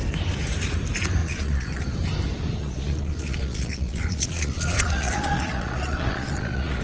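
Cat biting and chewing blades of fresh grass: faint, crisp snipping and crunching clicks, scattered and irregular, with one sharper snap about four and a half seconds in.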